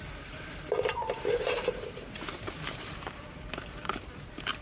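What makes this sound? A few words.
metal pot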